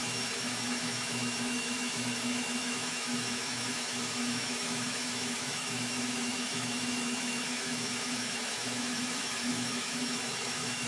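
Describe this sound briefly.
Rat Rig V-Core 3 3D printer printing at very high speed and acceleration: the Delta blower cooling fan runs with a steady rushing whine over the constant buzz of the stepper motors driving the toolhead back and forth.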